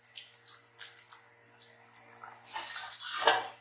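Kitchen cookware being handled over a pan of boiling vegetable broth as soaked rice is added: scattered small clicks and splashes, then one louder rasping scrape about three seconds in, which fits the rice pot being scraped out or set aside.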